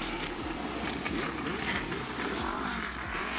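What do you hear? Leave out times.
Several classic Japanese motorcycle engines running together, their riders blipping the throttles so that the pitches rise and fall again and again, over a steady low rumble.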